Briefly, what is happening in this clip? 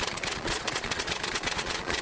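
Old crawler bulldozer's diesel engine running steadily with a rapid, even exhaust beat while it pushes snow.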